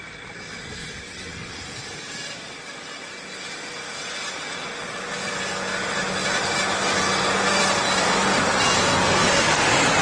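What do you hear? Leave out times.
Jeep Wrangler's engine working hard as it climbs a rutted dirt track.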